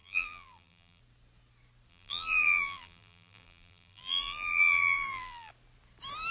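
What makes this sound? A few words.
cat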